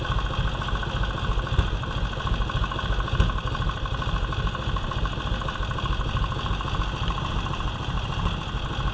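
1946 Indian's flathead V-twin engine idling steadily, with a sharper pop about one and a half and three seconds in. The popping is taken for a tight valve, which sounds like it might be an intake valve.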